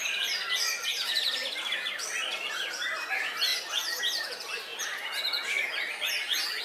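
Several white-rumped shamas (murai batu) singing against each other in a contest: a dense, continuous chorus of overlapping whistles, trills and chattering phrases.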